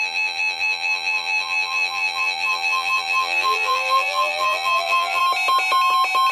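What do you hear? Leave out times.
NOAA Weather Radio alert data heard through weather radio speakers: three short screechy SAME data bursts.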